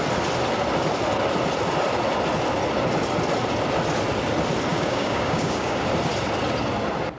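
Freight train of empty flat wagons rolling past close by: a steady rumble and rattle of steel wheels on the rails. It cuts off abruptly near the end.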